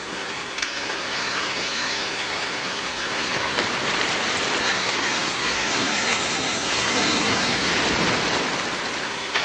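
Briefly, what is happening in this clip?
Steady rushing noise like ocean surf, fading in from quiet and swelling louder.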